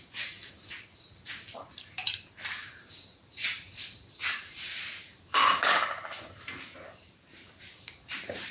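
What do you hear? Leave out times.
Soaked split pigeon peas being tipped off a metal plate into a steel pan: a run of short, soft patters and slides as they drop in.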